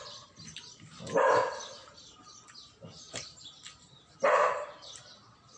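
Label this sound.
dog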